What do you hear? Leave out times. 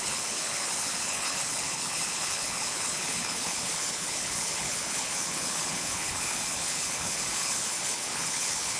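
Jet engines of F/A-18 Super Hornets running on a carrier flight deck: a steady rush of noise with several high turbine whines. The whines jump in pitch abruptly a few times.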